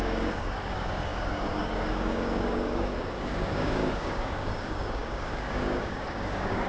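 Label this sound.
motorcycle engine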